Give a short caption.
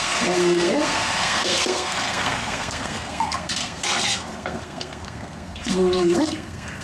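Water poured from a steel pot into a hot pressure cooker of fried spiced rice, hissing and sizzling as it hits the hot mixture.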